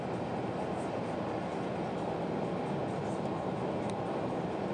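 Steady road and tyre noise with engine drone, heard inside the cabin of a car cruising at motorway speed, with a faint tick about four seconds in.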